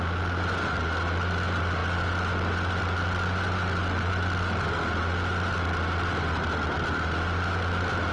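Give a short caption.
Gas string trimmer (weed eater) engine running steadily and very loud, heard from right on the trimmer's shaft.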